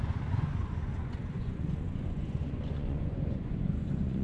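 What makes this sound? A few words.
wind noise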